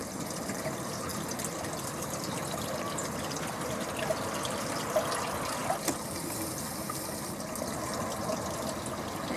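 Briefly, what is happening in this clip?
Water trickling and flowing steadily over the travertine terrace pools, with a few brief knocks.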